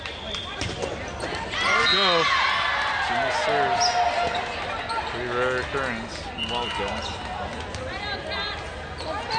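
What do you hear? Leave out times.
Volleyball play: the ball struck and bouncing, with players' shouts and calls.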